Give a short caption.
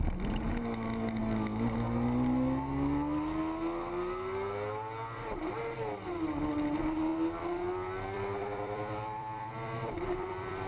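600 cc racing motorcycle engine at race pace. It revs up and shifts up through the gears, each shift a sudden drop in pitch.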